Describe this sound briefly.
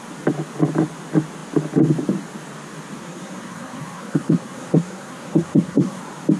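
A small bird pecking seed at the port of a plastic tube feeder: irregular sharp taps and knocks, in two bursts of about half a dozen each.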